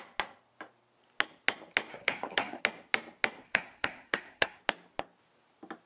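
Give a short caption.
Quick, sharp taps on the steel-capped end of a Japanese carving gouge's handle, driving the gouge through wood to hollow a ladle's bowl.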